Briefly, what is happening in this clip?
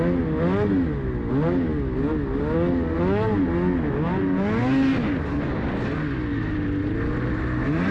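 Ski-Doo 850 two-stroke snowmobile engine running hard through deep snow.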